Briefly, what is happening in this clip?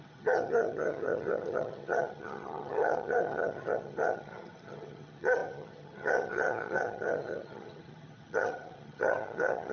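Dogs barking in a shelter kennel block, in long dense stretches broken by a few short pauses.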